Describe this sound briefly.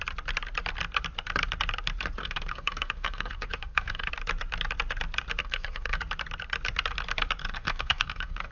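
Steady, continuous typing on an Archon AK87 hot-swap mechanical keyboard fitted with unlubricated Everglide Red 67g linear switches with switch films and white PBT keycaps: a dense, even stream of key clacks with no pauses.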